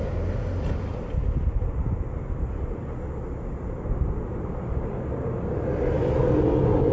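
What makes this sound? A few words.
traffic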